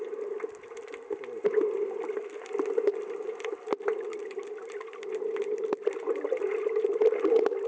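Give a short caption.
Muffled underwater sound of water moving around the camera: a steady, droning rush that swells and fades, with scattered sharp clicks.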